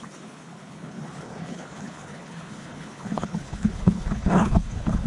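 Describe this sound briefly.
Wind buffeting the microphone over shallow sea water.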